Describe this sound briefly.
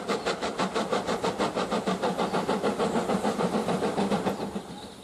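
Steam exhaust beats of LNER Q6 0-8-0 locomotive No. 63395, a two-cylinder engine working under steam.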